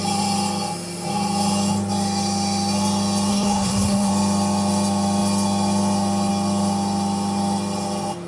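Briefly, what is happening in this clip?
Panasonic inverter microwave oven running with a metal halide lamp inside, the lamp glowing and arcing.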